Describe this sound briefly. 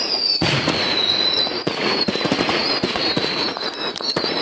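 Fireworks display: a few separate bangs.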